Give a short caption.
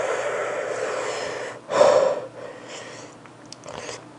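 A woman breathing heavily and irregularly, drawing breaths in and out.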